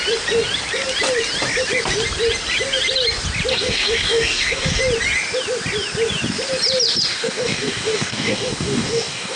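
Birds calling in the bush: a steady run of low, rounded notes repeating two or three times a second, with higher chirps and twitters from other birds over it and intermittent low rumbling underneath.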